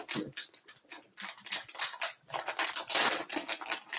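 Rapid, irregular clicking and rustling of things being handled close to the microphone, with a louder burst about three seconds in.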